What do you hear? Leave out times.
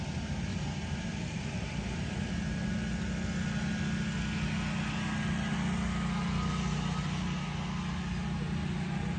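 Engines of commercial stand-on zero-turn lawn mowers running steadily at working speed, a constant low drone that swells slightly now and then as the machines move around.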